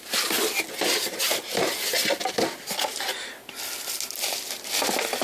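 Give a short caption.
A cardboard box being opened and the bubble wrap inside handled: irregular crinkling and rustling with scattered sharp clicks.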